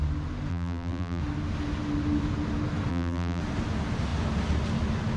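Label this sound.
ocean waves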